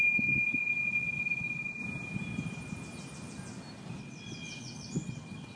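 A single high bell-like ding ringing out and slowly fading away over about four seconds. Faint high chirps come through near the middle and again later.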